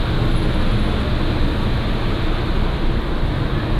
THSR Tainan Station, Guiren District - Walking through the station
Walking through the station
Guiren District, Tainan City, Taiwan